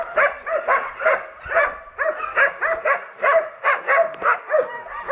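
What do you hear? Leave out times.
Hunting dog baying at wild boar.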